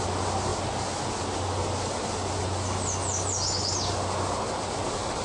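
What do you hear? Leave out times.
Birds calling.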